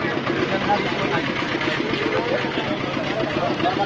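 Busy market crowd: many voices chattering at once over a steady low hum, with no single sound standing out.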